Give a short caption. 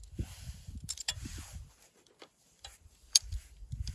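Thin aluminium poles of a folding camp frame clicking and clinking as they are unfolded and set, in short irregular ticks, with low dull handling thumps.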